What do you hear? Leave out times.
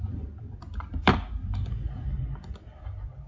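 Irregular clicks of a computer mouse and keyboard keys.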